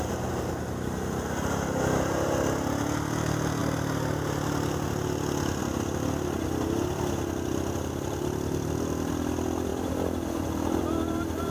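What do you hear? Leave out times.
ATV engine running under way.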